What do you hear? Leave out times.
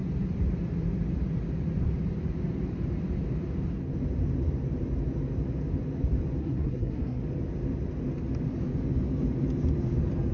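Airbus A320 twin turbofan engines heard from the cabin: a steady taxi rumble.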